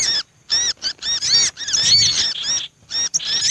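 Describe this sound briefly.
Bird-lure recording of several small birds chirping and chattering at once, a mix of a sirtu's chattering, a sogok ontong's busy calls and a kehicap ranting's "kejepit" distress calls, the cries of a held bird used to draw small birds down.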